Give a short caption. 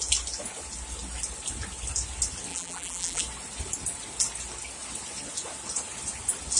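Heavy rain pouring down.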